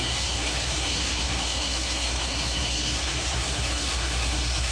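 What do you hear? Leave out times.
Electric orbital car polisher with a foam pad running steadily as it buffs car paint.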